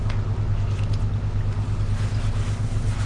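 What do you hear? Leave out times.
Steady low motor hum that runs without a break.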